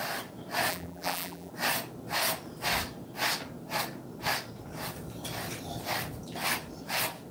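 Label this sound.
grooming brush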